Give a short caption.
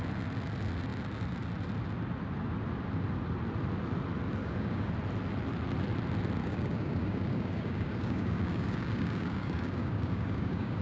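Launcher E-2 oxygen-rich staged-combustion LOX/kerosene rocket engine, about 22,000 lbf of thrust, firing continuously on a test stand: a steady, deep rushing noise that holds at one level without change.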